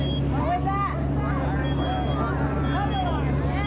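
Residential smoke alarm sounding inside a burning mock living room, set off by the smoke of a wastebasket fire. It gives short, high-pitched beeps about a second apart over a steady low engine hum.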